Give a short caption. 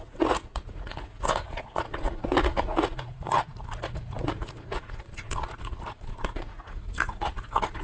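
A person chewing and crunching mouthfuls of food close to a clip-on microphone, with many small crunches throughout.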